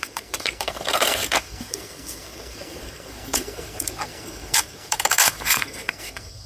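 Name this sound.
knocks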